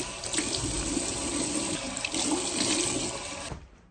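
Water running from a bathroom tap in a thin stream into a ceramic washbasin, splashing onto the metal drain grate; it stops abruptly near the end.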